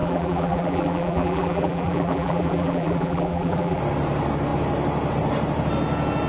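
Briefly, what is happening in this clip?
Interior running noise of a KiHa 110 series diesel railcar at speed: the diesel engine's steady drone under the noise of the wheels on the rails.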